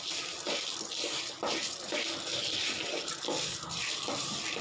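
A spatula stirring and scraping roasting dals, coriander seeds and green chillies around a pan with a few irregular scrapes, over a steady light sizzle of the oil.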